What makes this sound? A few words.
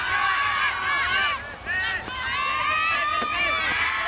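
crowd shouting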